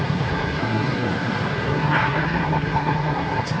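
Road traffic noise: a steady engine rumble with a thin steady tone running through it, and a short toot, like a vehicle horn, about two seconds in.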